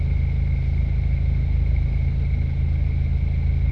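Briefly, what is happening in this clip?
Car engine idling steadily, heard from inside the cabin while stopped in traffic.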